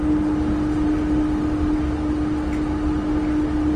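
Yurikamome 7500-series rubber-tyred automated guideway train running between stations, heard from inside the car: a steady hum of running noise with one strong, unchanging tone.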